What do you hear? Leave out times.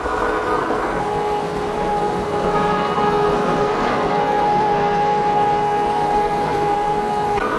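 Textile-mill machinery running with a steady, many-toned hum.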